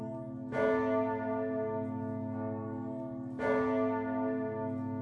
The Brugge bells in the Sint-Salvatorskathedraal. Recorded inside the tower with Tim Martens and Thierry Pauwels.